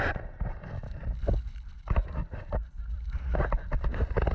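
Wind buffeting the microphone of a camera carried while skiing, with skis scraping and knocking on snow.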